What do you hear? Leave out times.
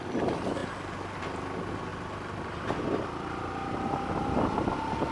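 Vehicle engines running at low road speed: the rider's own motorcycle and a passing bus on a hill road.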